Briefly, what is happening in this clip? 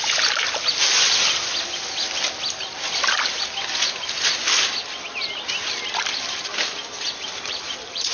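Cut leafy branches rustling as they are handled and laid down, with scattered sharp snaps and crackles of stems and twigs.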